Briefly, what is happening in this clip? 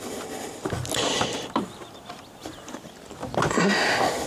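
Footsteps on the wooden stairs of an observation tower: a few scattered knocks on the timber.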